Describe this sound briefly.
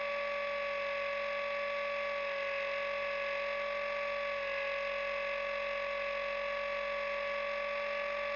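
Align T-Rex 500E electric RC helicopter's motor and rotor drive whining steadily at hover, heard close up from a camera mounted on its landing skids.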